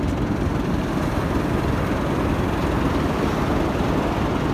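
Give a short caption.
Surf washing onto the beach with wind on the microphone.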